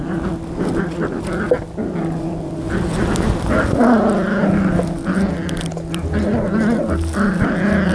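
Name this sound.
puppy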